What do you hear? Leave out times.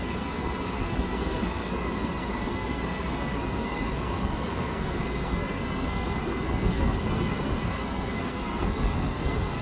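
Light rail car running along the track, heard from inside its front cab: a steady rumble of wheels on rail with a faint steady whine.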